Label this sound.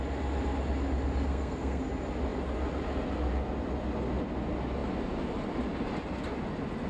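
freight train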